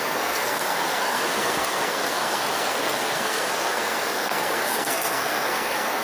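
Steady rushing hiss of river water running over rocky shallows, with a couple of faint ticks a little past halfway.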